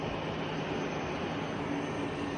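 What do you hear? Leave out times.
Steady aircraft engine noise.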